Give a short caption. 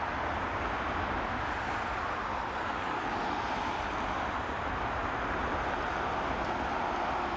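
Boeing 767-300ER's two General Electric CF6-80 turbofans running steadily at takeoff thrust during the takeoff roll.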